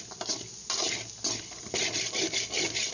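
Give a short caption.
A spoon stirring and scraping boiled legumes around a metal kadai over a low sizzle.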